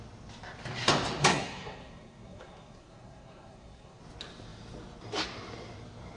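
Car door of a 1968 Dodge Charger being swung open: two sharp knocks a little over a second in, and one more knock near the end.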